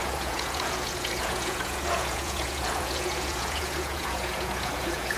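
Water pouring and trickling steadily into a sewage ejector pump basin through its PVC drain line, with a low steady hum underneath.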